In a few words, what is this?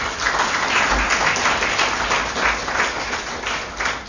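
applause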